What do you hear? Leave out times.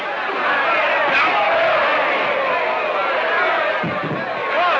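A boxing crowd yelling and cheering, many voices shouting over one another without a break.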